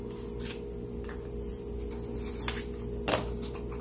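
Glossy photo cards being handled and shuffled by hand, giving a few light taps and clicks, the clearest about three seconds in, over a steady low hum.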